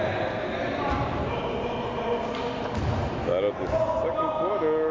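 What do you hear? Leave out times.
Chatter of many voices echoing in a large gym, with a basketball bouncing on the hardwood court again and again.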